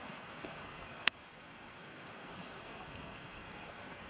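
Wood campfire burning: a steady hiss with a few sharp crackles and pops, the loudest about a second and a quarter in.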